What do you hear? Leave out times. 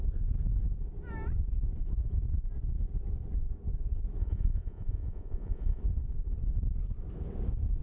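Wind buffeting the microphone over the low, steady rumble of a harbour ferry under way.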